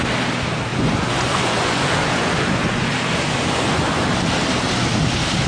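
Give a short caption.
Surf washing on a sandy beach, a steady hiss of breaking water.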